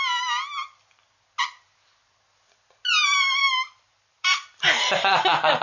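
Two high, wavering squeaks of just under a second each, made with a person's voice or mouth, with a short chirp between them. Loud laughter breaks in about five seconds in.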